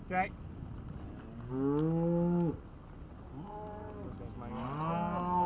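Cattle mooing: three long moos, the loudest about two seconds in, with a short sharp call just before them.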